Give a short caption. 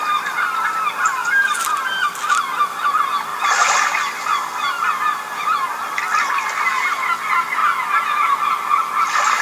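A dense chorus of many birds calling at once, short wavering calls overlapping without a break.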